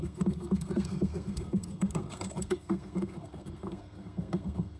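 A hand tool clicking quickly and evenly, about four to five clicks a second, over a faint steady hum, as the fixing stud of an old basin tap is unscrewed from under the sink.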